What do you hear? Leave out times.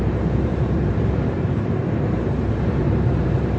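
Lorry engine and tyre noise heard from inside the cab while driving at a steady speed.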